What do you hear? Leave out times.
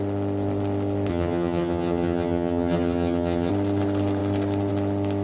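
Antique spark induction coil running, with a steady electrical buzz and the crackle of a 50,000–60,000-volt spark arcing between its electrodes.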